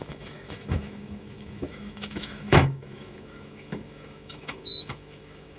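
A front-loading washing machine being loaded and set: soft rustles and clicks of clothes going into the drum, the door shut with a loud knock about two and a half seconds in, then a single short high beep from the control panel as it is set going.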